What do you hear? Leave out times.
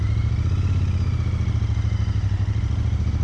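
Royal Enfield Interceptor 650's parallel-twin engine running steadily under way.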